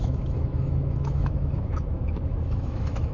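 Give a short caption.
A man biting into and chewing a slice of pepperoni pizza, with scattered small crunches from the crust. Under it is a steady low rumble from the car he sits in.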